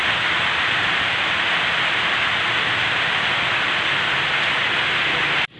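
A steady, even hiss that stops abruptly near the end, giving way to a quieter background.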